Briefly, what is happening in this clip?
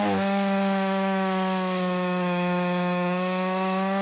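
Top-handle chainsaw cutting through a large log at full speed, its pitch sagging under load in the cut. The trigger is let off and squeezed again several times, so the saw's speed drops away and climbs back.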